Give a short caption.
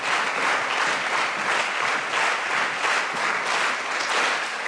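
Theatre audience applauding a curtain call, the clapping at times falling into a steady rhythm in unison.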